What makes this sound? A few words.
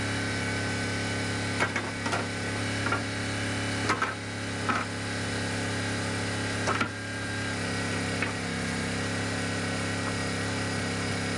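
sawmill engine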